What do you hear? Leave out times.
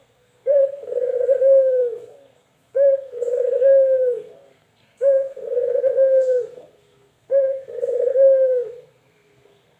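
Male ringneck dove (puter) cooing in a steady series.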